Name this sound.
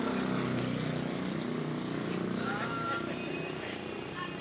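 motorcycle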